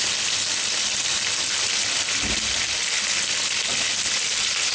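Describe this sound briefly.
Flour-coated chicken pieces shallow-frying in hot vegetable oil on a high flame: a steady sizzle from the bubbling oil.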